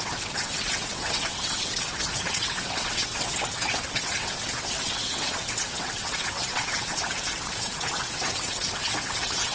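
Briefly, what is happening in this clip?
Steady rain falling on trees and wet ground, an even hiss dotted with many small, close drop ticks.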